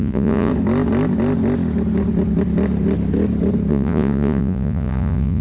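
Can-Am Renegade XMR 1000R ATV's V-twin engine running under way, its revs wavering quickly up and down about three times a second, then holding steady. Near the end the revs drop as the throttle is let off and the machine rolls off freely, with little engine braking.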